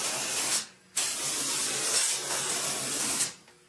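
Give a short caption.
Compressed-air gravity-feed spray gun spraying primer onto a car fender.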